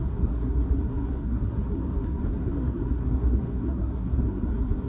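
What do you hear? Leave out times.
Steady low rumble of trains heard from inside a railway carriage through its closed window, with a faint steady whine and a few light ticks.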